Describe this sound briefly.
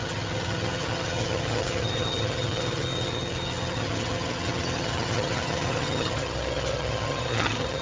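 A tracked car-moving crawler running with a steady mechanical drone.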